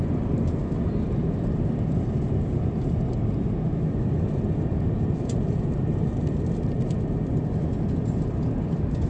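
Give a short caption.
Steady low rumble of jet airliner cabin noise, engines and airflow droning evenly, with a few faint clicks.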